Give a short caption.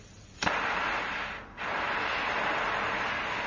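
Small pencil butane torch lit and burning with a steady hissing flame.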